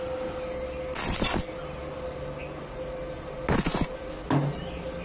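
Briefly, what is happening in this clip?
Angle grinder with a thin cutoff disc running and cutting through thin-walled square steel tubing.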